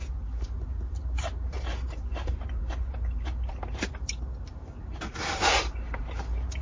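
Eating sounds: rubbing and scraping against a takeout food container, with scattered short clicks and a longer rustle about five and a half seconds in, over a steady low hum.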